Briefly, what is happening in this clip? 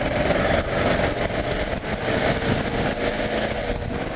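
Kawasaki KLR 650's single-cylinder engine running steadily while the motorcycle cruises, under a constant rush of wind and wet-road noise.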